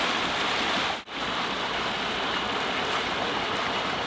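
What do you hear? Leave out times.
Volvo Penta D3-190 five-cylinder diesel stern-drive engine of a small cruising boat running on the water.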